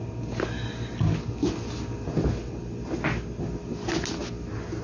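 Handling noise: a string of light knocks and taps, the loudest about a second in, over a faint steady low hum.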